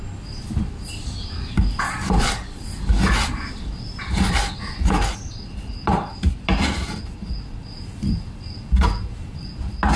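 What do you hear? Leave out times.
Kitchen knife chopping vegetables on a wooden cutting board: scattered cuts through tomatoes.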